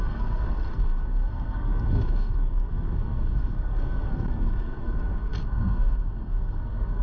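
Steady low road and engine rumble of a car driving along, heard from inside the cabin.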